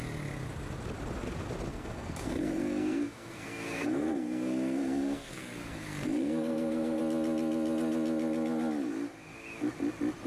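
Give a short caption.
Motorcycle engine pulling hard several times, its pitch rising through each run and dropping between them.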